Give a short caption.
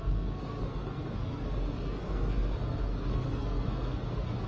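Multirotor drone propellers whining steadily, the pitch wavering slightly as the throttle changes, over a low rumble.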